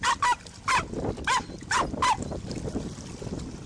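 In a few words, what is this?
dog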